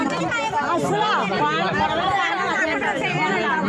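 Speech only: several people talking at once, their voices overlapping.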